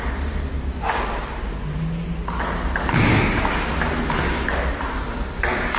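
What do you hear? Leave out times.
Table tennis rallies: the celluloid ball clicking off the paddles and the table again and again, with a hall echo.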